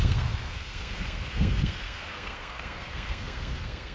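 Wind buffeting the microphone in low gusts, once near the start and again a little under two seconds in, over a steady hiss of small waves lapping on a stony lakeshore.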